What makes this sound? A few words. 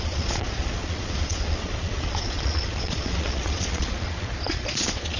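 night ambience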